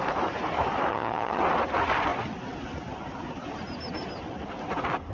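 Wind rushing over the microphone of a moving vehicle, mixed with its engine and road noise. The sound cuts out for a moment just at the start, and the wind eases a little near the end.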